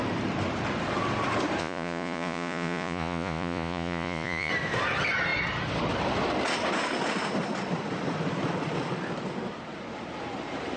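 Wooden roller coaster train running over its wooden track, a continuous rumble and clatter with sharp knocks. A brief wavering high-pitched sound comes about halfway through, and the rumble eases a little near the end.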